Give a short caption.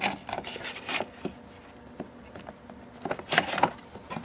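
Plastic clicks, knocks and rustling from handling the dirt cup of a Hoover Elite Rewind bagless upright vacuum.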